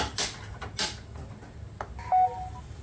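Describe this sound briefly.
Gas stove igniter clicking several times in quick succession as the burner is relit.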